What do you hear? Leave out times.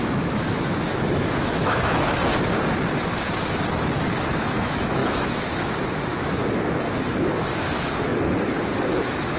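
Freefall wind rushing over the microphone during a tandem skydive: a loud, steady roar of wind buffeting.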